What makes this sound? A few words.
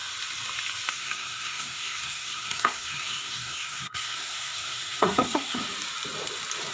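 frying onions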